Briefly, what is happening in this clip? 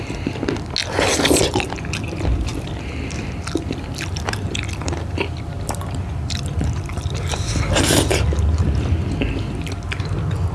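Close-up mukbang eating sounds: chewing and mouth smacking as wheat dhido with curry and greens is eaten by hand, with small clicks of fingers and food against steel plates and bowls.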